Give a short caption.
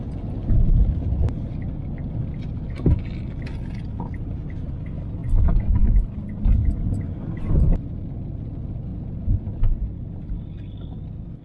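A car driving on a wet road, heard from inside the cabin.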